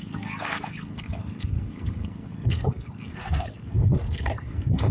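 Sea water splashing and lapping against the hull of a small outrigger fishing boat, with irregular splashes and a few dull low thumps near the end.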